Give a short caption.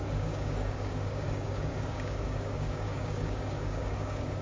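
Steady low electrical hum of a running kitchen appliance, under strawberry jam simmering in a stainless steel pot as a wooden spatula stirs it, with a few faint clicks.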